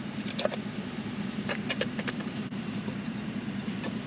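An engine idling with a steady hum, with a few light clicks as chrome lug nut covers are pressed onto a truck wheel's lug nuts.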